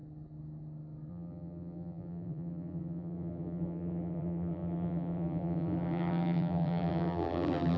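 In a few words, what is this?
propeller plane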